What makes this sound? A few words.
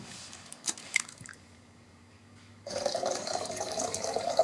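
running water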